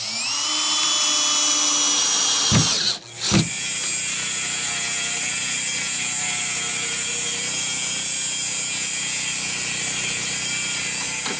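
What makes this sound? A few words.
cordless drill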